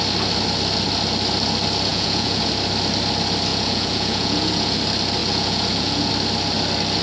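Bobcat S130 skid-steer loader's diesel engine running steadily close by, its speed unchanging.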